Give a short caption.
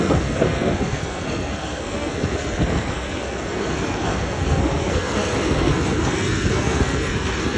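Wind noise on the microphone over choppy inlet water, with a passing motor yacht's engines running underneath.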